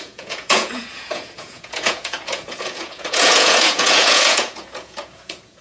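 Rapid mechanical clattering from a Nerf blaster handled close by. Scattered clicks are loudest in a dense burst of about a second a little past the middle.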